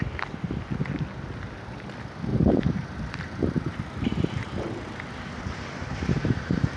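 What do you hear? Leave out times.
Footsteps on asphalt and the scuffing and knocking of a handheld phone being carried, in irregular thumps.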